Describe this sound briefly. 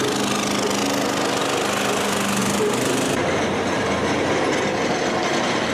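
Small garden tractor engines running as the tractors drive past one after another, their engine notes shifting as different machines come close and move off.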